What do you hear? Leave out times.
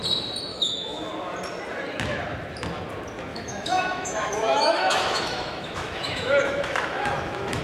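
Live basketball game sound in an echoing gym: the ball bouncing on the hardwood floor, sneakers squeaking, and players and coaches calling out.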